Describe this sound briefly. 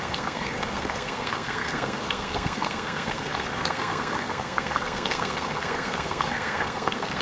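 Lamb curry boiling hard in a large iron kadai: a steady bubbling and simmering hiss.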